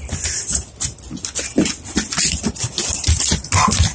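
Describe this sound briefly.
Dogs sniffing and moving about.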